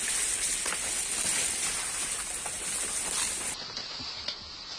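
Leaves rustling and twigs crackling underfoot as someone pushes on foot through forest undergrowth, with scattered sharp snaps over a steady high hiss.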